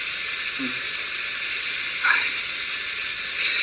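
Steady hiss of background noise, with a faint short vocal sound about a second in.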